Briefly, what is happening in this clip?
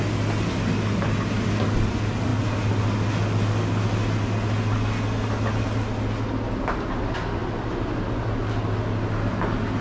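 A steady low mechanical hum with a hiss of moving air over it, the drone of indoor machinery such as ventilation or kitchen appliances.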